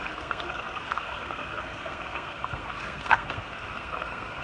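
Steady rain falling on a flooded pavement and puddle, with the water sloshing as a raccoon hide is rinsed in it by hand. One sharp tap stands out about three seconds in.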